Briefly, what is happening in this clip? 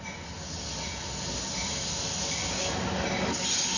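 CSX freight train passing close by.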